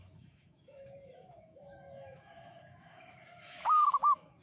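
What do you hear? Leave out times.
Zebra dove (perkutut) singing.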